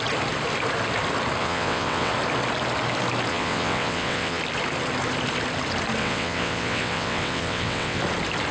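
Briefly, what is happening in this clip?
Fountain jets of water, including a thin stream from a fish-shaped spout, splashing steadily into a shallow pool.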